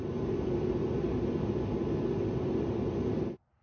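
Loud, steady rushing noise with a low hum in it, like air being moved by a machine, starting suddenly and cutting off about three and a half seconds in.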